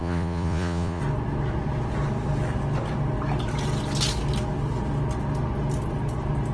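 Wet squishing and light splashing of soapy bathwater as a rubber bath brush scrubs a beagle's wet coat, with one brief, louder splash about four seconds in. A steady low hum runs underneath.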